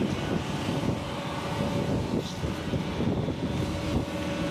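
Heavy quarry plant running steadily with a low rumble, while wind buffets the microphone. There is one sharp knock near the end.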